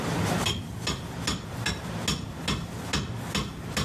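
Hand tool striking in an even rhythm, about two and a half sharp hammer-like strikes a second, each with a short ring, over a low steady rumble.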